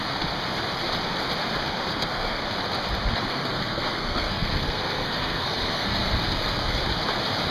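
A creek rushing steadily, with a low, uneven rumble from wind and handling as the camera is carried at a run.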